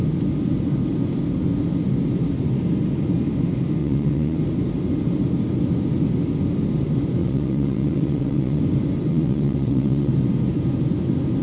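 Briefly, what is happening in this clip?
Jet airliner cabin noise in flight: a steady low rumble and rush of the engines and airflow heard inside the cabin, with a few faint steady whining tones above it.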